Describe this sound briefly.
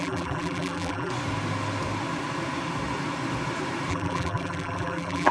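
Food with tomato sauce sizzling steadily in a hot non-stick frying pan as it is stirred with a wooden spatula.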